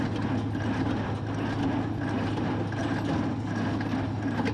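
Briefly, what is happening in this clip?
Allis-Chalmers small square baler running while baling hay, pulled and driven by a tractor: a steady engine drone with frequent mechanical knocks from the baler's working parts.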